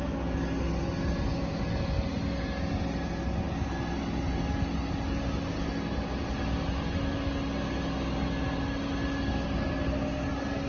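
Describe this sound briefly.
Heavy engine of a red rubber-tyred gantry crane running steadily, a constant low drone.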